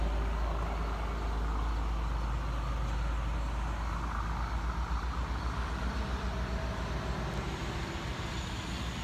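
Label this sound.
truck engine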